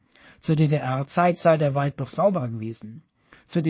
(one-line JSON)
{"title": "ilsenburg - an der tanke", "date": "2009-08-08 22:19:00", "description": "Produktion: Deutschlandradio Kultur/Norddeutscher Rundfunk 2009", "latitude": "51.87", "longitude": "10.69", "altitude": "225", "timezone": "Europe/Berlin"}